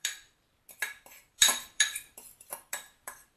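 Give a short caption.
Utensil clinking and scraping against ceramic bowls as canned tuna is scraped from one bowl into another: quick clusters of sharp clinks with short pauses between them.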